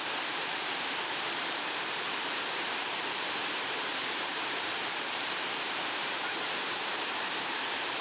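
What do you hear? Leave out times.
Waterfall: a steady, even rush of falling and splashing water.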